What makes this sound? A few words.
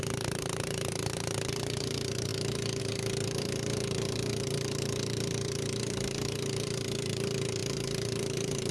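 boat engine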